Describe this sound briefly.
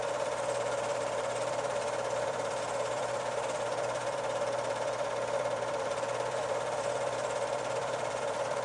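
Film projector running: a steady, unchanging mechanical running noise from the motor and film transport, with a strong mid-pitched drone.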